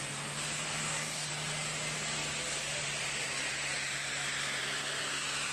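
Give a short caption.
Mahindra Thar's diesel engine pulling steadily under load as it drives through deep mud past the camera.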